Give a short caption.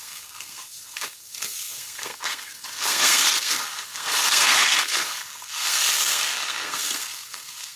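Wet, sudsy sponges soaked in pine cleaner being squeezed over and over.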